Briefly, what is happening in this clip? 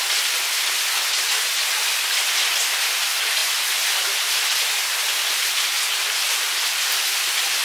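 Steady rain, an even hiss, with now and then a single louder drop landing close by.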